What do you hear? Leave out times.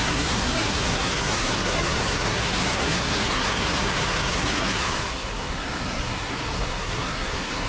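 Coulonge Falls and its rapids rushing.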